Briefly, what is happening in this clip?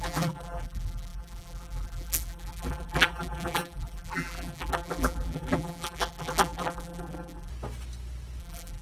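Scattered light clicks, taps and knocks of hand work inside a drag race car's cockpit, over a steady low hum.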